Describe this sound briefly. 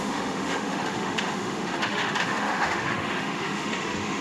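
JCB 3DX Super backhoe loader's diesel engine running steadily under load while the backhoe bucket digs into a pile of crushed stone, with the stones scraping and clattering at times.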